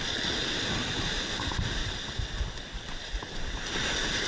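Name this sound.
surf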